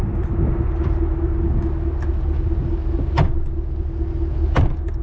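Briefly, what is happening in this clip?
A 2023 Chevrolet Tahoe Premier being driven, its 5.3 L V8 and road noise making a steady low rumble with a steady drone. Five or so sharp clicks or knocks come at irregular intervals.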